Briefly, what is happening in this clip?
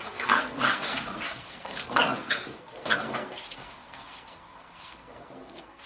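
An adult English bulldog and a bulldog puppy growling in rough play.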